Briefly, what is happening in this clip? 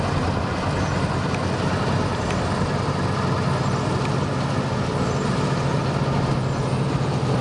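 Kartar 4000 Crop Cruiser combine harvester running steadily while harvesting, its Ashok Leyland Hino diesel engine giving a continuous low drone.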